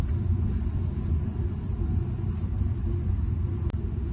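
Steady low background rumble, with a single sharp click near the end.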